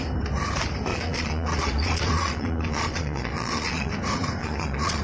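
A block of jaggery being shaved against the fixed iron blade of an aruvamanai (floor-mounted curved kitchen blade): quiet, repeated scraping strokes, roughly two to three a second, as flakes come off.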